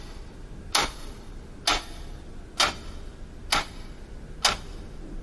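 Clock-like ticking: seven sharp, evenly spaced ticks, one a little under every second, over a faint low hum.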